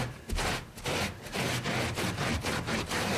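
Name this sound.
scrubbing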